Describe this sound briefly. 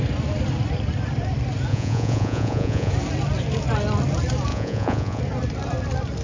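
Busy street-food stall ambience: overlapping crowd chatter over a steady low hum.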